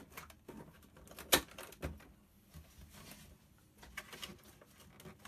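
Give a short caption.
Scattered clicks and light knocks of hands handling a 1/10-scale RC crawler body.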